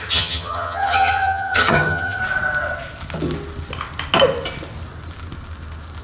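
Several sharp clinks of a ceramic serving spoon against dishes, and a rooster crowing once, starting about half a second in and held for some two seconds.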